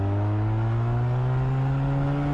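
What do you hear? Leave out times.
Honda Rebel 250 motorcycle's engine pulling under acceleration.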